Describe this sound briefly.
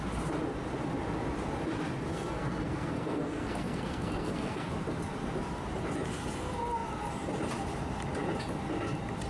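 Running noise of an electric commuter train heard from inside the carriage: a steady rumble of wheels on the track with scattered clicks from rail joints and points.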